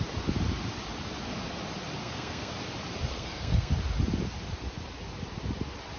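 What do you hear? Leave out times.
Strong gusting wind through leafy trees.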